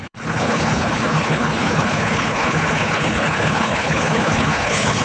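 A bus's diesel engine idling steadily at close range, a low even hum under a broad rushing noise.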